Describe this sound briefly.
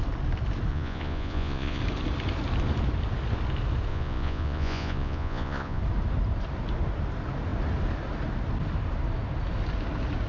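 Wind buffeting the microphone of a camera riding on a moving e-bike, a loud, steady low rumble.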